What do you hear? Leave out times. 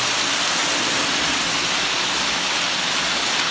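Standard gauge tinplate toy trains running on three-rail tinplate track: a steady, even rattle and rumble of metal wheels on the rails, with a low hum under it.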